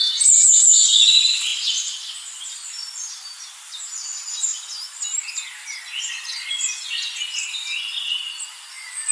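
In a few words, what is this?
bird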